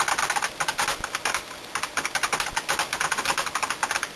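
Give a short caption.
Typing on a computer keyboard: a few scattered key presses.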